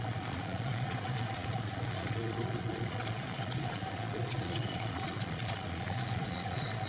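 Forest ambience: a steady high insect drone over a constant low rumble, with a few faint clicks and a short run of five high chirps near the end.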